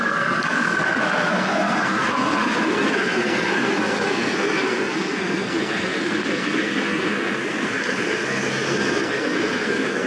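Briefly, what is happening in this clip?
Safari vehicle engine idling, a steady even noise throughout.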